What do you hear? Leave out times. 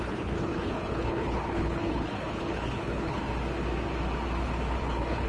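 Street traffic ambience: a steady low rumble of idling trucks and passing road vehicles.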